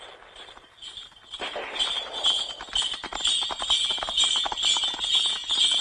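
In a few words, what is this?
horse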